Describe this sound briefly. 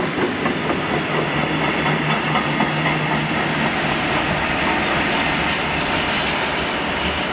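A freight train of hooded, covered wagons passing close by, with steady wheel-on-rail noise from the wagons.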